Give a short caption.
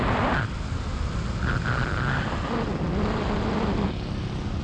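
Wind buffeting the microphone of a paraglider pilot's camera in flight.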